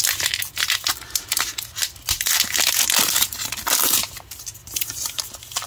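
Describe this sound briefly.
A Donruss baseball card pack's wrapper being torn open and crinkled by hand, in a run of short rips and crackles with a few louder tears.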